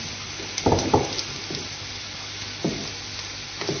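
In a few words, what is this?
spoon stirring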